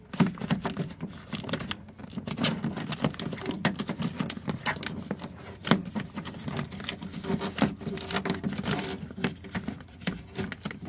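Plastic door vapor barrier sheet being slowly peeled off the inner door skin: continuous irregular crackling and rustling as the sheet pulls free of its adhesive.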